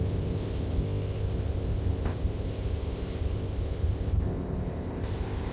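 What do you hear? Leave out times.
Steady low rumble and rush of moving air in a paint spray booth, the booth's ventilation running.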